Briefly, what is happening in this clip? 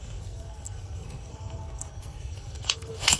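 Macaque eating green plant stems and leaves close by, with irregular sharp crunches and bites amid the rustling of the vines it is handling.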